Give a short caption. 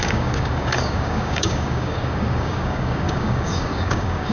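The metal frame of a collapsible utility wagon clicking and clacking as it is unfolded and snapped open.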